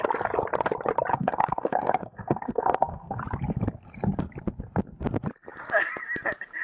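Muffled churning and bubbling of river water around a submerged camera: a dense rush full of small knocks and clatter. About five and a half seconds in it switches suddenly to the lighter, steady rush of the river's riffle heard from above the surface.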